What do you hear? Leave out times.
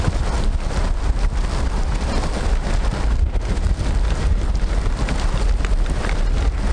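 Thunderstorm wind gusting hard over the microphone with heavy rain falling: a loud, steady rush with a deep rumble from the gusts.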